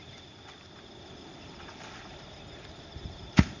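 Steady high chirring of insects, then a single sharp thud near the end as a coconut twisted off the palm hits the ground.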